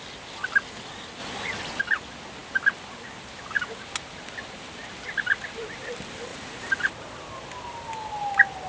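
European bee-eaters calling: short liquid notes, often in pairs, about once a second. A sharp click comes about three and a half seconds in, and a long, slowly falling whine runs under the calls near the end.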